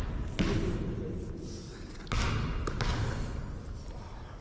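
Basketball bouncing on a hard court floor: three thuds, about half a second in, just after two seconds and again a moment later, over a steady low rumble.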